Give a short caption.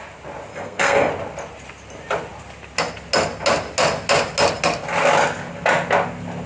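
Hammer blows on corrugated metal roofing sheets during a roof-sheet replacement: a single strike.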